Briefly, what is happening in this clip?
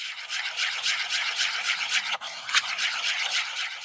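A thin wooden stick stirring flour and liquid into a batter in a wooden bowl: a fast, scratchy swishing of quick strokes.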